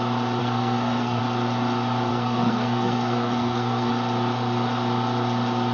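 Horizontal slow masticating juicer's electric motor running with a steady hum while it presses citrus fruit.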